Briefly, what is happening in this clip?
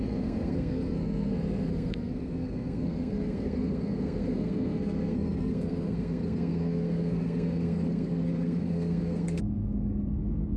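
Jet airliner engine and cabin noise heard from inside an Airbus A320-family jet: a steady hum with a few held tones.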